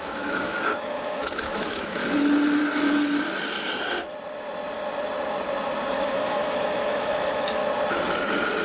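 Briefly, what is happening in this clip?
A wood lathe runs with a steady hum while a hand-held turning tool cuts the spinning wooden blank. The rasping hiss of the cut swells and drops with each pass of the tool.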